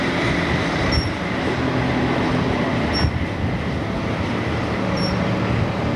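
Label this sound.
wheel loader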